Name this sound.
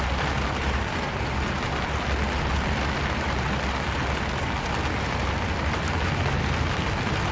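rain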